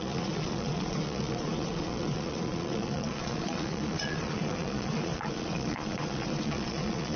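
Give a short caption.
Carrots and onions sizzling in a pan of sweet-and-sour sauce as a wooden spatula stirs them, with a steady hiss and occasional light clacks of the spatula against the pan.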